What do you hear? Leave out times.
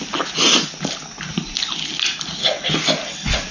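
Eating sounds: wet chewing and mouth smacks, with fingers squishing rice into curry by hand, as an irregular run of sharp clicks and squelches.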